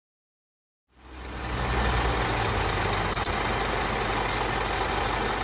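Fire engine's diesel engine idling steadily, fading in about a second in. Two sharp clicks in quick succession a little past halfway.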